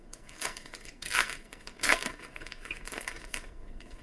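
Trading-card pack wrapper crinkling in several short bursts as it is torn open and the cards are slid out.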